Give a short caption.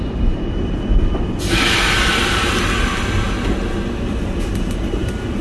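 Passenger train carriage rolling slowly along the rails, heard from inside the car: a steady low rumble.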